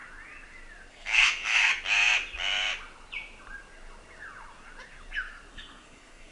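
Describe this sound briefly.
African paradise flycatcher scolding: five bouts of harsh, rasping notes repeated rapidly.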